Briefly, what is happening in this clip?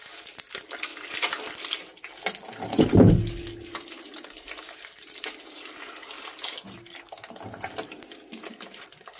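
Wet, sticky green slime squeezed and kneaded by hand, squelching and crackling continuously as air pockets and stringy strands pull apart.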